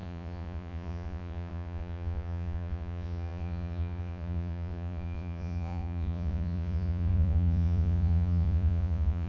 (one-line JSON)
{"title": "18 Elliott Street Auckland Central 1010", "date": "2010-09-29 02:20:00", "description": "street sounds from side walk", "latitude": "-36.85", "longitude": "174.76", "altitude": "1", "timezone": "Pacific/Auckland"}